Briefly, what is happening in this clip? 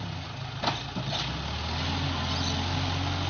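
Case 580K backhoe loader's diesel engine working, its note rising and falling in repeated cycles as it works.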